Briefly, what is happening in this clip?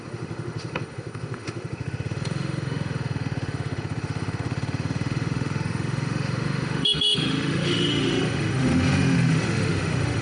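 Motorcycle engine running steadily while riding.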